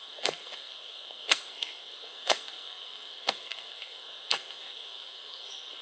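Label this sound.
tool strikes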